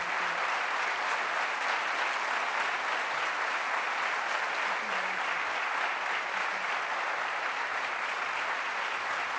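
Audience applauding steadily, a continuous even clapping that does not let up.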